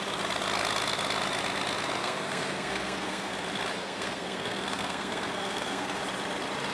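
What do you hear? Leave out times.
Green John Deere tractor's engine running steadily, with a low, even hum under a wide noisy wash.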